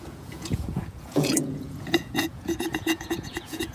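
Rubber bulb of a battery hydrometer being squeezed, gurgling and squishing as battery acid is pushed out of its tube back into a lead-acid battery cell. It starts about one and a half seconds in, then comes as a run of short gurgles, about four a second.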